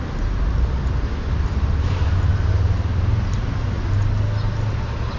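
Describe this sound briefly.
City street ambience: a steady low rumble, as of road traffic, with a few faint clicks over it.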